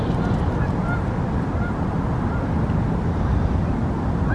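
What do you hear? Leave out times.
Steady low rumble of distant city traffic.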